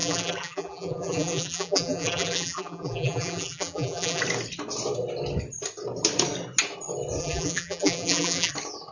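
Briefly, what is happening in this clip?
Electrolux LM08 8 kg top-load washing machine agitating a load of clothes in water.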